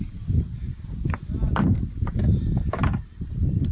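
Irregular knocks and taps on a boat deck over a steady low rumble.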